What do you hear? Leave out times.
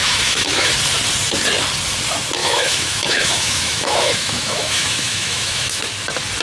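Stir-fry in a metal wok: chicken gizzards, green bell pepper and carrot sizzling steadily, with a spatula scraping and clacking against the pan as it tosses them.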